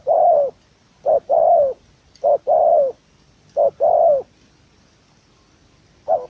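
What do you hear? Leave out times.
Spotted doves cooing.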